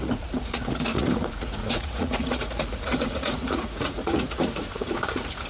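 Irregular clicks, taps and light clatter of small items being handled in plastic crates, about a dozen sharp knocks at uneven intervals.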